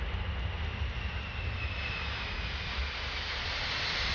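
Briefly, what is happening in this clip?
A C-17 Globemaster III's four Pratt & Whitney F117 turbofans during a landing: a turbine whine bending in pitch as the aircraft passes.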